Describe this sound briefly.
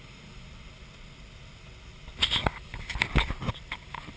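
Steady rush of air streaming past a glider's cockpit canopy in flight.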